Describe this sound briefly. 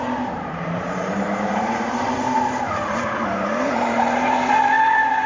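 Drift car's engine revving hard, its pitch rising and falling repeatedly, with tyres squealing as the car slides.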